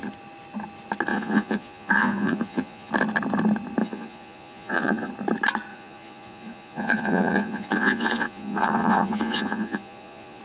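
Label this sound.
screwdriver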